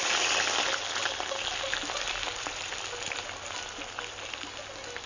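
Chopped onion dropped into hot oil in a cast-iron kazan: a sudden loud sizzle that eases into steady frying with small crackles as the onion is stirred about.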